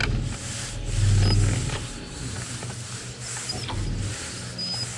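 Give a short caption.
Electric trolling motor on a bass boat's bow humming steadily, with short clicks of a baitcasting reel being cast and wound.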